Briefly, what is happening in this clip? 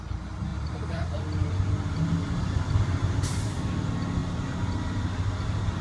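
Navistar International DT466E inline-six turbo diesel of an IC CE300 school bus, heard from inside the cab as the bus pulls away and gains speed.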